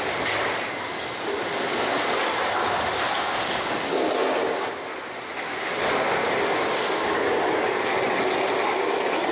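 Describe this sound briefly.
Robotic MIG welding arc on steel rack parts.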